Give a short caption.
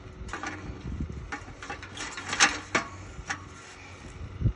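An aluminum fence section being handled: scattered knocks and rattles.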